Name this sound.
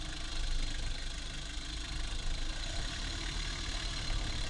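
diesel engine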